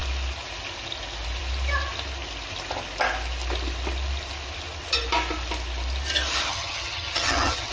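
Steel ladle stirring freshly added salt into a thick, nearly dry chicken curry in a metal kadai, with a light sizzle from the pan. Scattered clinks and scrapes of the ladle against the pan come more often in the second half.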